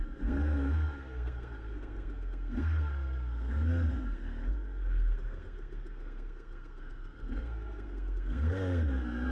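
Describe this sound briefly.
SmartCarb-equipped KTM dirt bike engine revving up and down again and again under load while climbing a steep, rocky trail, with the clatter and scrape of the bike over rocks.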